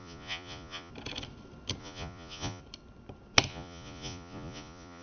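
Small clicks and taps of a Crosman 760 Pumpmaster air rifle's trigger parts being handled and fitted into the receiver, with one sharp, louder click about three and a half seconds in.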